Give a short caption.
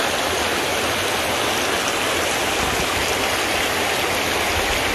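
Steady rushing of flowing water, an even unbroken noise.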